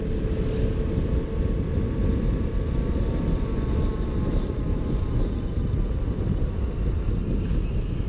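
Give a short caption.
Motorcycle engine running on the move, its pitch slowly rising and falling, under a loud, steady low rumble.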